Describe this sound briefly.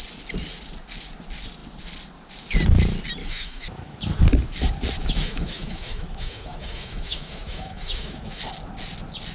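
White-eye nestlings, about eight days old, begging with a dense, rapid run of high-pitched chirps.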